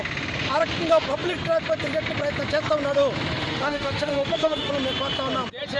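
A man speaking in Telugu, with traffic noise behind. The speech breaks off briefly near the end.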